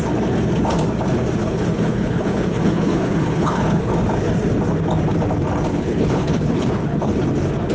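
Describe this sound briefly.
City bus driving, heard from inside the passenger cabin: a steady low engine hum over even road noise, with light clicks and rattles now and then.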